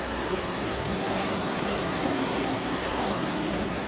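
Steady, even rushing noise from the fire scene, with no distinct tones, knocks or speech standing out.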